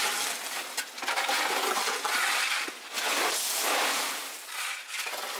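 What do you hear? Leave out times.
Gravel and wet concrete mix scraping and crunching, with many short irregular clatters and no steady engine tone.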